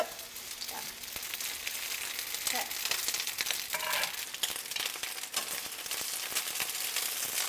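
Shishito peppers sizzling in hot olive oil in a stainless steel skillet just after being tipped in: a steady frying hiss full of small crackles and pops.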